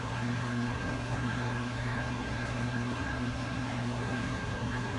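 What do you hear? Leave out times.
Steady low hum with a faint, constant high whine above it: unchanging background room noise with no other events.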